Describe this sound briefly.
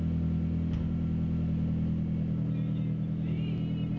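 Nissan 240SX S14's engine idling steadily just after being started, with voices talking over it in places.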